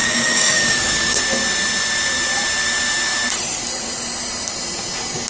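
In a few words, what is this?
3D pen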